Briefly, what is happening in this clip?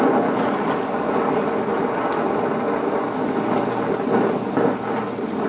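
Gas welding torch at work: a steady hiss with faint scattered crackles and a low hum underneath.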